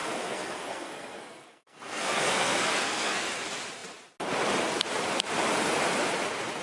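Rushing river water over rocks, a steady hiss-like noise that fades out and back in just before two seconds, then breaks off and resumes at a cut a little after four seconds. Two faint clicks come about five seconds in.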